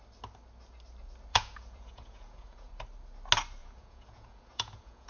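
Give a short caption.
Small clicks and taps of a metal pick and fingers working a connector and plastic parts inside an opened Lenovo T430 laptop chassis.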